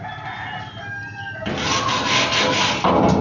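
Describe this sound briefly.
Chickens clucking and a rooster crowing.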